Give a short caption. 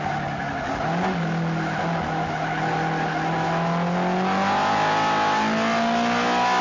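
Nissan Sunny race car's L18 four-cylinder engine heard from inside the cabin at full racing load.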